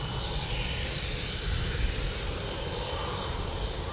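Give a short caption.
Twin rear-mounted Rolls-Royce Tay turbofan engines of a Gulfstream IV (JASDF U-4) taxiing at low power.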